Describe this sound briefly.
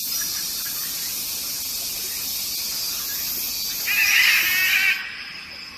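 Steady, high-pitched chorus of insects droning without pause, with a few short bird calls breaking through at intervals.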